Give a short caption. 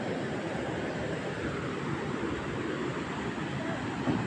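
Steady rushing of a waterfall, an even roar of falling water.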